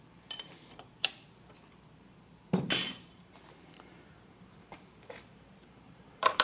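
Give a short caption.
Scattered small metallic clicks and clinks of hand tools on steel machine parts.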